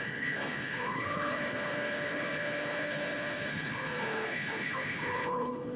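Small battery-powered pet paw trimmer clicked on and running with a steady high buzz as it shaves the fur on a kitten's paw pads. It cuts off suddenly about five and a half seconds in.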